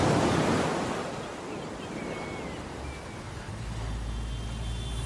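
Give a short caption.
Sea waves breaking and washing up the shore.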